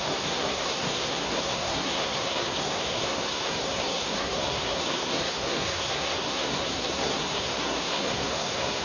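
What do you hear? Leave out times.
Gyojataki Falls: water rushing over volcanic rock in a steady, even roar.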